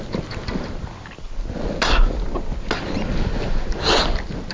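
Two sharp clicks about a second apart, then a short hiss, from handling a baitcasting rod and reel in a fishing kayak.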